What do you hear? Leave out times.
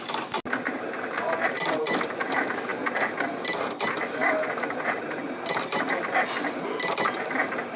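Cricut Explore Air 2 cutting machine drawing with a pen: its motors whir in short, uneven runs as the carriage and pen move over the cardstock, with frequent irregular clicks.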